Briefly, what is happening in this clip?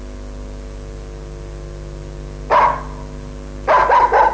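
A dog barking repeatedly.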